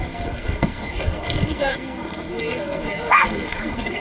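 A single short, loud call, like an animal's, about three seconds in, over faint background voices.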